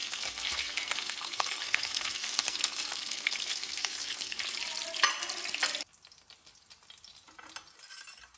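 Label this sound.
frying pan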